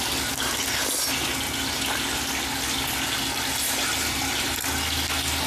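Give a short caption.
Person eating bibimbap with a metal spoon.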